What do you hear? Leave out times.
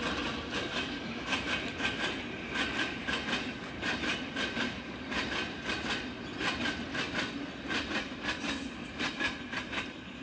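Freight train of hopper wagons crossing a railway bridge overhead.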